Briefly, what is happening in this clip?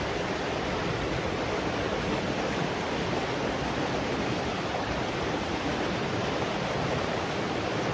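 Shallow rocky stream rushing and splashing over boulders and stones in a steady, unbroken flow.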